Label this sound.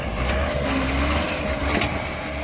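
truck engine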